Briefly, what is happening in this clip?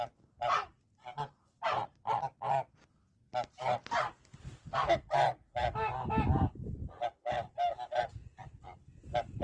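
Kholmogory geese honking.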